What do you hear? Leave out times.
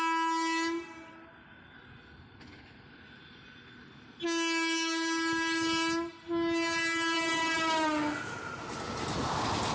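Electric locomotive's air horn sounding three blasts.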